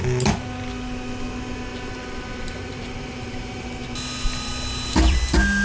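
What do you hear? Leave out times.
Creality Ender 3 Pro 3D printer running, switching several times between the stock mainboard and the Creality v1.15 silent mainboard. In some stretches the stepper motors give steady whining tones. In others the motors are barely heard and the cooling fans are what remains.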